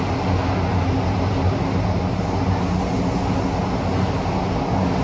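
A CT251 metro train running between stations, heard from inside the carriage: a steady rumble with a low hum.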